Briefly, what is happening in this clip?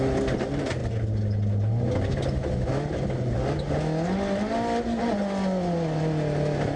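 Fiat competition car's engine heard from inside the stripped, roll-caged cockpit, revving up and falling back again and again through gear changes and corners, with brief lifts of the throttle. A steady rush of tyre and dirt noise runs underneath.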